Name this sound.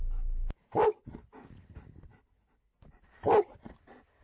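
dog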